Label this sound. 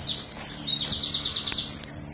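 bird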